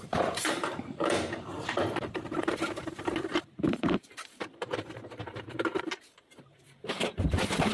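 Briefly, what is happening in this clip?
Irregular clicks, scrapes and rattles of a nut driver turning out the screws of an electric kiln's sheet-metal control box and the box being handled and swung open.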